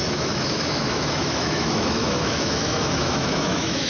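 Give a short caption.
Modified pulling tractor's gas turbine engines running flat out with a loud, steady high whine.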